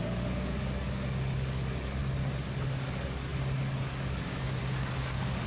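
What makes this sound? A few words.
vehicle engine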